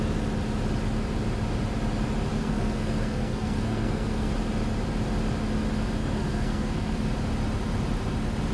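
Cessna 182's piston engine and propeller droning steadily in flight, heard inside the cabin, with a steady low hum under the rushing noise.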